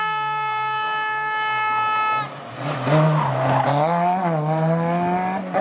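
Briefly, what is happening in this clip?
Small rally car engines revving hard, pitch climbing and dropping through gear changes as the cars drive through.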